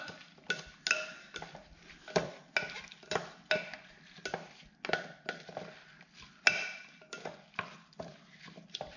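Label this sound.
spoon stirring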